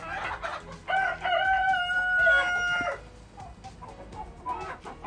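A rooster crows once, starting about half a second in: a few short notes and then a long held note lasting about two seconds. Other chickens cluck and squawk around it.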